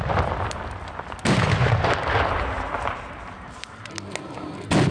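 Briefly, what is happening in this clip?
Carbide cannons, oil drums charged with calcium carbide and water and set off by lighting the acetylene, firing three loud bangs.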